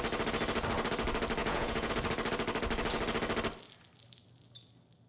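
Long, rapid burst of gunfire, shots coming many times a second for nearly four seconds, then cutting off suddenly. A few faint metallic clinks of spent shell casings follow, over a thin high ringing tone.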